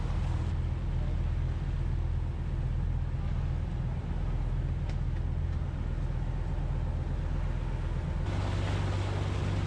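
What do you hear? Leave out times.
Procharter P4 forty-foot charter boat under way: its engine running with a steady low hum, and water rushing and splashing along the hull.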